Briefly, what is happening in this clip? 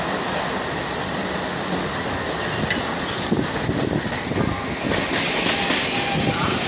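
EMU local train running at speed, heard from onboard: a steady rumble of wheels on rail with rushing air, and irregular clicks as the wheels cross rail joints.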